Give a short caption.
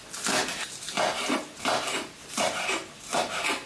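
Kitchen knife slicing green onions on a wooden cutting board.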